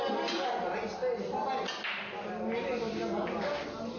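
Pool break shot in 10-ball: the cue ball smashes into the racked balls with a sharp crack, followed by more hard clacks of balls hitting each other and the cushions, about half a second and two seconds in.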